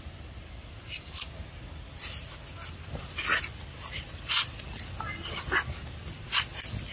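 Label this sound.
rustling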